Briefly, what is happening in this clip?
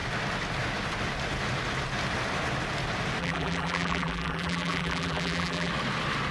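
Steady noise inside a small car driving through a heavy downpour: a low engine and road rumble under the rush of rain on the roof and windscreen.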